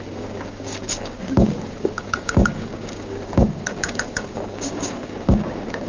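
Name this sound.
film soundtrack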